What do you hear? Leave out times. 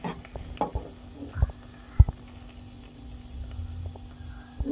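Scattered light clinks and taps of a metal slotted spoon against a steel pan as fried jalebis are set into sugar syrup.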